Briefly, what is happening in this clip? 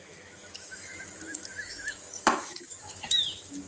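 Cooking in a clay pot: a ladle knocking and scraping against the pot while vegetables fry with a faint sizzle.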